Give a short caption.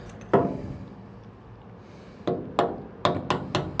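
Hammer striking a steel chisel set against a broken bolt stub in an excavator's handrail mounting plate, tapping the bolt round to spin it out of its threaded hole.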